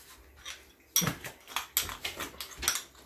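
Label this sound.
dishes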